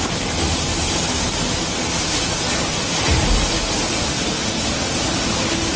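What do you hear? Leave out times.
Jet aircraft engine running steadily, a constant hiss with a thin high whine over it, and now and then a low rumble of wind on the microphone.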